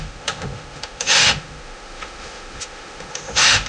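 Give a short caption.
Cordless drill driving screws into a car door's speaker mount in short bursts.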